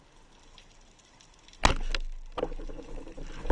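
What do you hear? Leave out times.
Sea water sloshing and splashing at the surface, with one sharp knock, as a large grouper is handled beside a float.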